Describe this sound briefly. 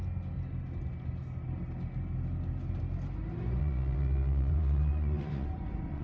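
Cabin noise inside an Enviro400 double-decker bus on the move: a steady engine drone with road rumble.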